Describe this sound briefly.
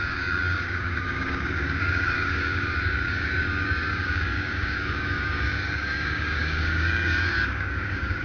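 Motorcycles running steadily in a group ride, heard from a moving bike.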